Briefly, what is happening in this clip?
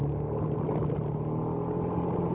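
Motorcycle engine running on the road.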